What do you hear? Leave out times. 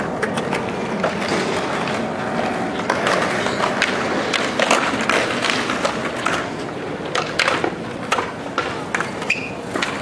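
Skateboard wheels rolling on concrete.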